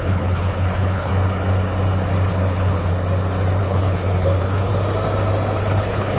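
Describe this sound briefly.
Heavy diesel engines of dump trucks and a bulldozer running steadily.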